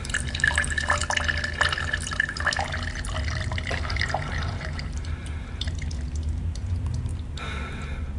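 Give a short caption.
Liquid dripping and trickling in irregular drops over a steady low hum.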